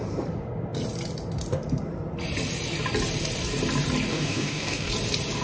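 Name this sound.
water tap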